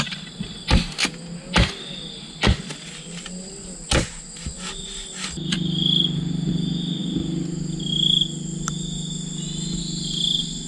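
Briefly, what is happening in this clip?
Chopping into large green bamboo with a blade.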